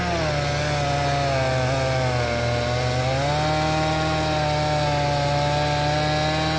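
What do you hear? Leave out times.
Chainsaw cutting through a fallen tree trunk, its engine pitch dipping and recovering over and over as the chain bites into the wood.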